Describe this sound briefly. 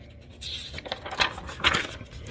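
Pages of a picture book being turned by hand: a single light tap.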